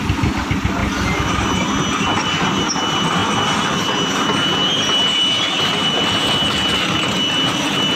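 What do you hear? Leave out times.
Heavy diesel engines running steadily: a loaded dump truck pulling away down a dirt track.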